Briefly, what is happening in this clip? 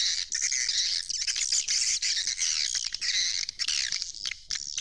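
Swiftlet caller track: a dense, unbroken chorus of high twittering swiftlet chirps at a steady level, played to lure swiftlets into a swiftlet house.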